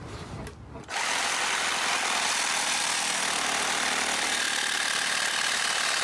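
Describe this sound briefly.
A few short clicks and knocks as the reciprocating saw's blade is set against a metal frame tube.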